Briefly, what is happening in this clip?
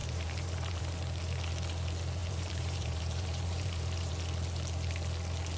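Muddy, foamy runoff water flowing fast over earth: a steady rushing, splashing noise with a constant low rumble beneath it.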